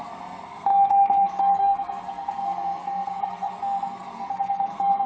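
Morse code (CW) signal heard through a Yaesu FT-1000MP HF transceiver tuned to the 12 m band: a single steady-pitched tone keyed on and off in dots and dashes over band hiss, starting about half a second in and stopping near the end. The station heard is the XR0YG Easter Island DXpedition.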